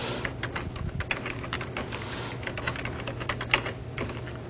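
Typing on a computer keyboard: a run of faint, quick, irregular keystrokes as text is entered into a spreadsheet cell.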